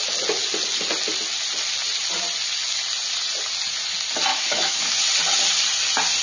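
Chopped onions, green tomatoes and green chillies sizzling steadily in hot oil in a pan. From about two-thirds through, a spatula scrapes and clicks against the pan as the mix is stirred.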